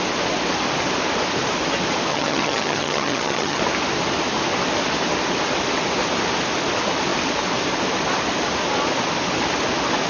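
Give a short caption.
Mountain stream rushing over rocks and small cascades: a loud, steady wash of water.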